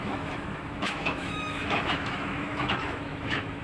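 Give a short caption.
Excavator's diesel engine running steadily under working load.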